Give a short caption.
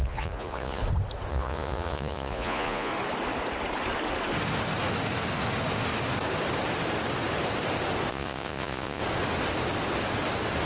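Loud, steady rush of whitewater from river rapids and a waterfall. It changes tone abruptly several times as the shots cut.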